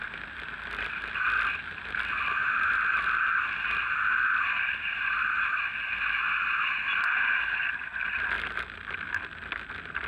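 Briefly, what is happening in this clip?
Riding noise picked up by a bicycle-mounted action camera: steady tyre and wind noise on the move.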